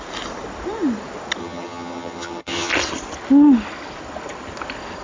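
A woman eating watermelon, chewing and giving short falling "mmm" hums of enjoyment, one about half a second in and a louder one near the middle. A wet bite or slurp comes just before the louder hum.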